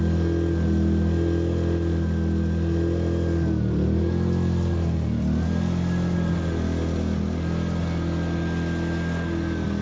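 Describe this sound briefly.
Powerhorse 2000-watt inverter generator's small four-stroke engine running steadily after a cold start on choke.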